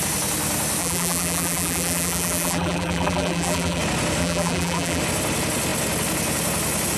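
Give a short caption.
Sawmill bandsaw running loudly and steadily as its blade saws through a teak log, a continuous mechanical drone with a steady hum.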